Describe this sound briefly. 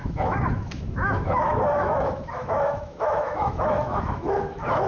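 Dogs barking in rapid repeated bursts, the aggressive barking of protection-dog bite training as a decoy agitates the dog.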